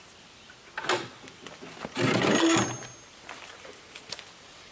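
Hinged wooden side panels of a tractor carry-all being folded down: a knock about a second in, then a longer, louder wooden clatter a second later.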